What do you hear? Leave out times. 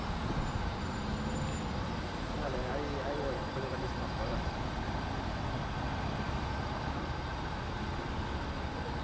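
Steady road traffic at a city junction: cars and a motor scooter running and passing in a continuous rumble.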